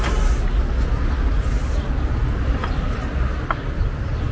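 Street ambience of a city sidewalk: a steady low rumble of traffic, with two short high chirps a little after the middle.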